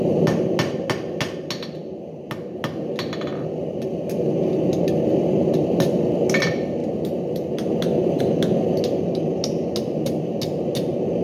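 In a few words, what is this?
hammer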